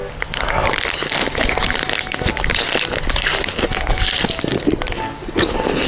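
Crinkling of a plastic latiao snack packet, handled and squeezed as the chewy spicy gluten strips are bitten straight out of it, mixed with mouth-close chewing. Irregular crackles come throughout.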